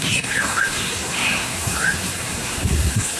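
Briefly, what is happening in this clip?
Small bird chirping.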